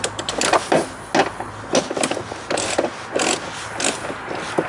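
Hand ratchet with a 10 mm socket clicking in short, irregular runs as it unscrews bolts.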